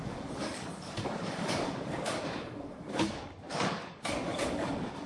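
Overhead crane rumbling and clattering as it carries a large log hanging in slings, with several sharp knocks and scrapes.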